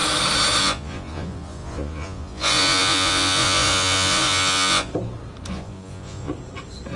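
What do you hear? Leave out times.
A 20-volt cordless drill boring a hole through a laminated board in four runs of a steady motor whine, each starting with a short rise in pitch.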